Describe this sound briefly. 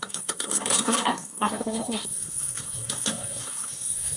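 Clicks and clinks of metal hand tools and engine parts as a Yamaha Serow 225 engine's cylinder head is fitted and its bolts are tightened with a torque wrench, over a steady high hiss.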